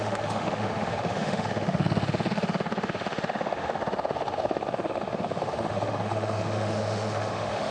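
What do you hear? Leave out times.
Large military helicopter flying low.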